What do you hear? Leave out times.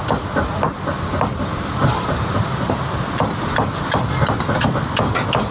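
Heavy meat cleaver chopping roast meat on a thick wooden chopping block.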